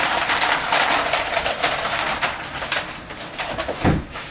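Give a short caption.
A large sheet of paper crinkling and rustling as it is rolled up by hand.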